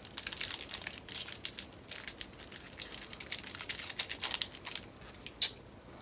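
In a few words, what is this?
snack wrapper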